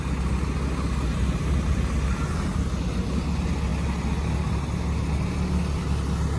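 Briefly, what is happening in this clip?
Ram 2500 heavy-duty pickup truck's engine idling, a low, steady rumble.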